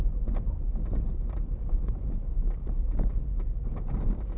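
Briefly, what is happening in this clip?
Car cabin noise while driving on an unpaved, rutted dirt road: a steady low rumble of engine and tyres with frequent knocks and rattles from the suspension and body as the car goes over the bumps and potholes.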